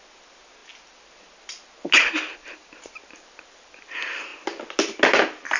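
Toddler eating custard at a high chair: short noisy bursts of breath and mouth sounds, the loudest about two seconds in, and a cluster of bursts with a few sharp knocks near the end.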